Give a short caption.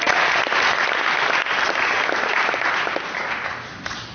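Theatre audience applauding.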